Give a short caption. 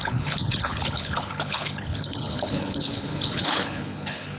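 Water sloshing and splashing in a large steel basin as a toddler slaps and paddles in it: short, irregular splashes.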